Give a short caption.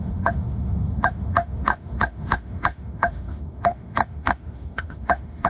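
A wooden baton repeatedly striking the spine of a Schrade Old Timer 169OT fixed-blade knife to drive it into a stick.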